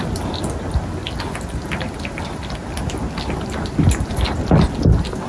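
Several kittens crunching dry kibble: a stream of small, quick crunches, with two louder thumps about four and a half seconds in.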